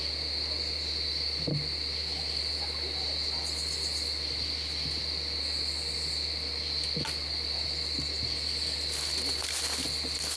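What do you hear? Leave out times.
A steady high trill of crickets.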